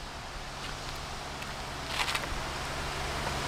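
Steady outdoor street background: a low rumble and hiss with a steady low hum, and one brief hiss about one and a half seconds in.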